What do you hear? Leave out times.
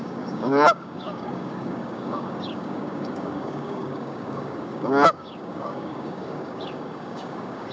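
Canada geese honking off-camera.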